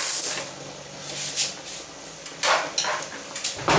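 Cooked macaroni poured from a plastic bowl into a frying pan, sliding in with a noisy rush that dies away about half a second in. Then a few short clatters of kitchenware, the loudest a deeper knock near the end.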